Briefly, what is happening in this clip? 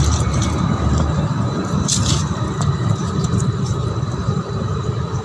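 Steady low rumble of outdoor background noise.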